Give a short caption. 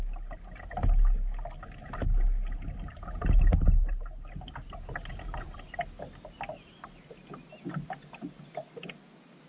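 Kayak paddling.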